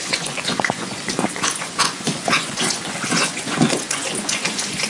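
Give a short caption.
Kittens chewing and biting raw meat from metal bowls: faint, irregular wet clicks and smacks.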